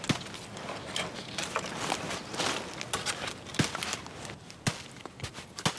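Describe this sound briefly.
Hatchet chopping the branches off a felled young pine.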